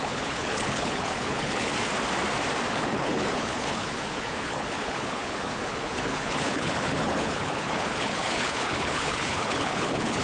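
Sea waves washing against rocks, with wind on the microphone, swelling and easing a little, and a single light knock near the end.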